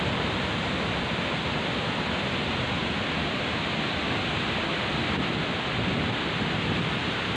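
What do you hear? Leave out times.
A waterfall in full flood, muddy water pouring down and rushing past: a loud, steady rush of water with no let-up.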